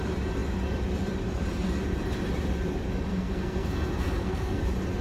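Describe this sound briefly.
BNSF covered hopper cars of a grain train rolling past at close range: a steady heavy rumble of steel wheels on rail.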